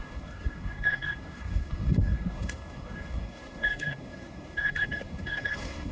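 A handheld metal-detecting pinpointer beeps in quick pairs of short, high beeps, four times, as it is probed into the dig hole over a metal target. A dull thump of soil being dug is heard about one and a half seconds in.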